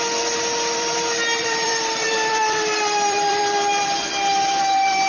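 Electric router running with a steady whine as it cuts a groove along a small strip of wood; its pitch sags a little from about one and a half seconds in as the cut loads the motor.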